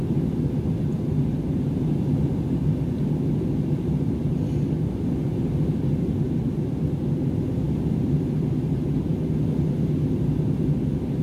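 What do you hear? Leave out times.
Jet airliner cabin noise heard from a window seat in flight: a steady low rumble of engines and airflow that does not change.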